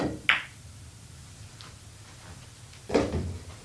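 Pool shot: the cue tip strikes the cue ball, and a moment later the cue ball clicks sharply against the object ball. About three seconds in comes a louder, duller knock with a short rumble.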